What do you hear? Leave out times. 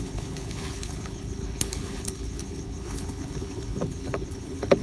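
Scattered small clicks and taps as hands fit a bamboo trigger stick and rubber bands onto a PVC-pipe bird trap with a plastic box lid.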